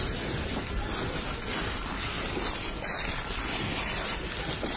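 Water buffalo's hooves and a person's footsteps shuffling over dry straw and leaf litter, with rustling.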